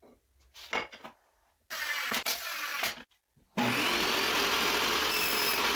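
A few light knocks of wooden strips being picked up and laid down, then a benchtop table saw switched on about three seconds in, its motor running steadily with the blade spinning free.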